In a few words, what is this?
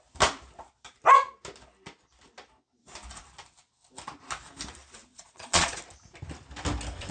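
packaging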